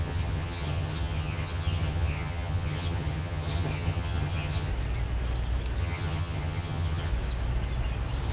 Soundscapes > Nature
Light Rain - June 2025
Recorded with an iPhone XR. Birds were loud as hell this time around.